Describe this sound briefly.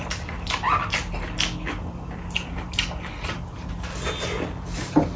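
Eating by hand from a stainless steel plate: chewing and mouth noises with fingers scraping and tapping rice against the metal plate, many small clicks throughout.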